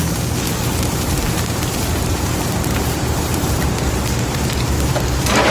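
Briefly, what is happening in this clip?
Leftover scraps of steak and onion sizzling and crackling steadily on a hot flat-top griddle.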